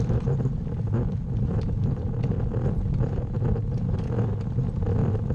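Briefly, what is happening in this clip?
Steady rumble of wind across the microphone and road-bike tyres rolling on asphalt while riding uphill.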